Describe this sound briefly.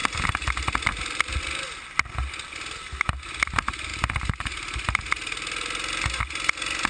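Go-kart engine running hard on a lap.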